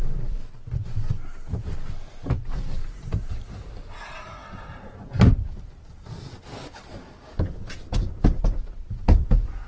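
Knocks, thuds and rustling of someone working around a camper's under-seat water-tank compartment, with one sharp, loud wooden thump about five seconds in as the seat lid is shut, then scattered lighter knocks.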